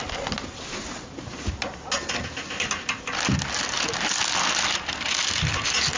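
Small stones clicking and clattering against each other as hands rummage through a wicker basket full of pebbles, with rustling. The handling grows busier and louder about four seconds in.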